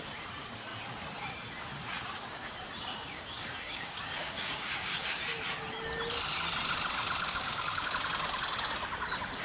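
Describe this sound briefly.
Nature soundscape of assorted birds chirping and whistling over a steady, high, pulsing insect trill.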